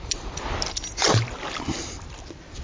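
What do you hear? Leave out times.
Kayak anchor rope being hauled in and wound onto a hand spool, with scattered rustles and knocks against the kayak.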